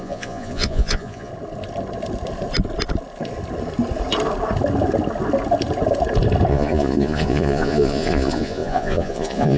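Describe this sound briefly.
Muffled underwater churning and gurgling of water and scuba exhaust bubbles.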